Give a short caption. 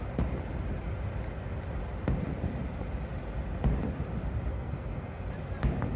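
Fireworks bursting in the distance.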